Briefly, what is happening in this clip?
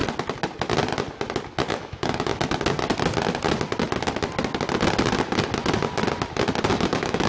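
Aerial fireworks display.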